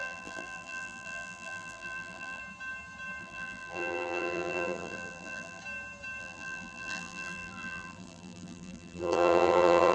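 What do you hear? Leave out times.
Railroad grade-crossing bell ringing in a steady pulse while an approaching Amtrak diesel locomotive sounds its air horn for the crossing: four blasts.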